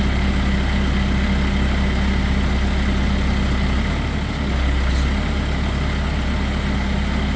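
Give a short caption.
Nissan Cabstar 35C11 truck's diesel engine idling steadily while driving the hydraulics of its truck-mounted aerial platform as the boom is lowered.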